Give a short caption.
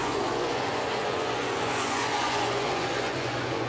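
Several crate late model dirt race cars racing at speed, their V8 engines running hard together in a steady, dense engine noise.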